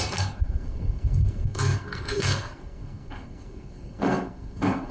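Fish tins and tableware being handled: about half a dozen short, separate knocks and scrapes.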